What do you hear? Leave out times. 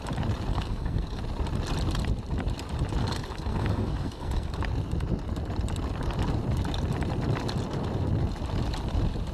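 Mountain bike ridden fast down dry dirt singletrack: wind buffeting the camera's microphone, over the tyres on the dirt and the bike rattling and knocking over bumps.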